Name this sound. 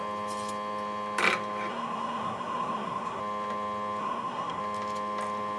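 workshop machine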